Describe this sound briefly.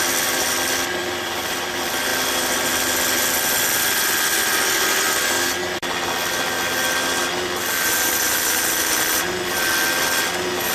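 Wood lathe running with a steady motor hum while a turning gouge cuts the outside of a large jacaranda bowl blank. The hiss of the cut swells and fades as the tool is pushed along.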